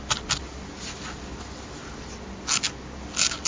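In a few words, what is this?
felting needle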